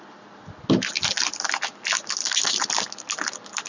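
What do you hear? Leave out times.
Foil wrapper of a trading-card pack crinkling and tearing as hands rip it open.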